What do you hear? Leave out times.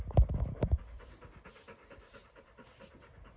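Pit bull panting quickly and evenly.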